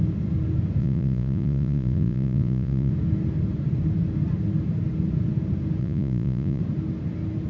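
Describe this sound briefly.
Cabin noise of an airliner taxiing, heard from inside the passenger cabin.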